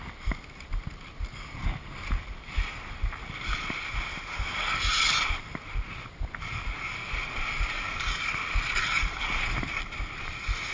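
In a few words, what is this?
skis on snow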